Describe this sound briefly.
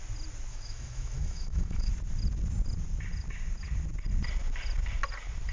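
Wind buffeting the microphone outdoors, a loud, uneven low rumble.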